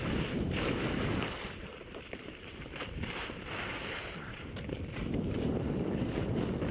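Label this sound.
skis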